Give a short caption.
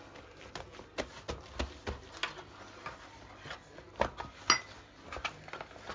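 Hands tucking in and patting the pastry sheets of a chicken pastilla in a round baking pan: irregular soft taps, rubs and rustles.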